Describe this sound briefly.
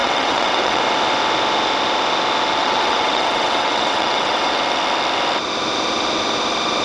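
Metal lathe running and cutting steel, the tool shearing off curling chips in a steady machining noise with a faint whine that comes and goes.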